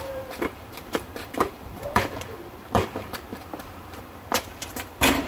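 Basketball bouncing on an asphalt driveway: a string of single sharp thumps at uneven gaps, the loudest about two and three seconds in and again near the end.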